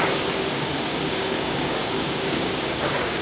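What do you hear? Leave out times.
Steady hiss of gas wok burners under a simmering stew.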